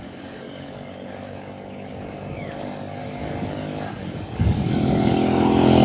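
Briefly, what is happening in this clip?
Motor vehicle engine running and growing louder.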